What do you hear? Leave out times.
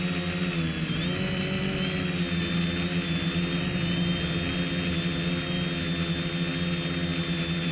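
Quadcopter's four electric motors and propellers whining steadily in flight, heard close from the onboard camera. The pitch wavers up and down a few times as the throttle changes.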